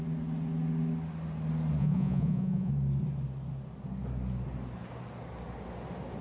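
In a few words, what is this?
engine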